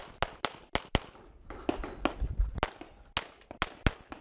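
Rapid pistol fire from a Walther Q5 Match Steel Frame 9mm handgun, close to the microphone: more than a dozen sharp shots in quick strings, with a brief pause about one and a half seconds in.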